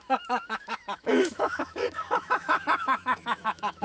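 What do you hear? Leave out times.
A man laughing in a fast run of short, breathy bursts, giggling with glee.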